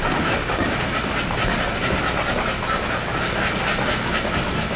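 An American Staffordshire Terrier panting faintly and rhythmically while walking on the leash.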